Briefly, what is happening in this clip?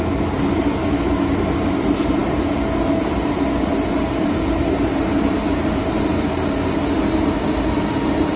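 MTR M-Train electric multiple unit running through a tunnel, heard from inside the car: a steady, loud rumble of wheels and running gear, with whining tones that slowly drift up and down in pitch.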